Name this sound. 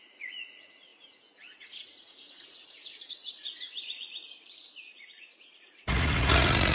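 engine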